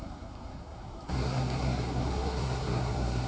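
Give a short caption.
Mini excavator's diesel engine running at a steady speed, a low even hum.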